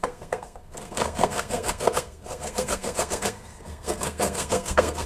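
A small tomato rubbed quickly back and forth over a perforated plastic hand grater, making an even run of scraping strokes, several a second, with short breaks about two and a half and four seconds in.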